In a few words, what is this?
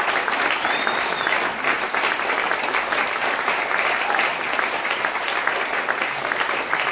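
applause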